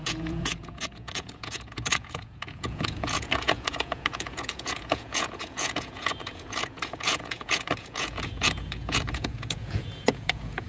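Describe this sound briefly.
Hand ratchet clicking in quick, irregular runs as bolts are tightened.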